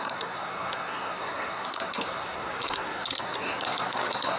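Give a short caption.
Steady hum of distant city traffic, heard from high up.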